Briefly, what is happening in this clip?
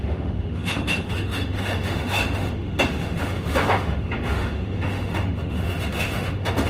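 A spatula scraping and tapping around the inside of a pan to loosen baked cornbread that is stuck to it: irregular soft scrapes and light clicks.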